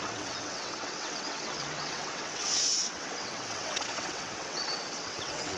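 Hooked rainbow trout splashing and thrashing at the pond surface, loudest about three seconds in, over a steady rush of wind on the microphone. Faint high chirps can be heard in the background.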